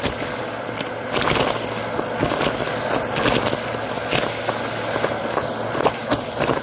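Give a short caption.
Bissell CleanView vacuum running with its hose nozzle sucking small debris (confetti, sequins, beads, buttons, pistachio shells) off a carpet: a steady motor hum under a light crunch and rattle of bits clattering up the hose.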